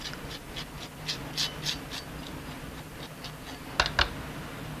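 Rubber spatula scraping lime zest out of a ceramic bowl into a glass blender jar: light scrapes and soft scattered ticks, with two sharper taps about four seconds in.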